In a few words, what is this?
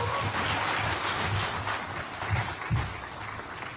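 applause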